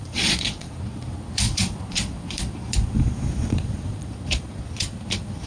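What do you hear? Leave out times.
Plastic clicking and short scraping rattles as a LEGO Technic gearbox is shifted by hand through its gears with a beam lever, in irregular bursts.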